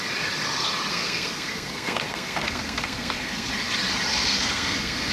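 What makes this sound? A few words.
railway signal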